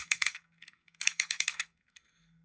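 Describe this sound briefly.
Gunfire-sound mechanism of a Corgi Kojak Buick Regal die-cast toy car, worked by turning the dial underneath. It gives four short bursts of rapid ratchet-like clicks, meant to sound like the figure's gun shooting.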